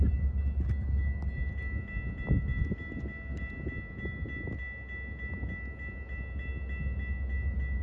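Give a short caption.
Canadian Pacific 2816, a 4-6-4 Hudson steam locomotive, running with a steady deep rumble and irregular low thuds, over a steady high-pitched whine.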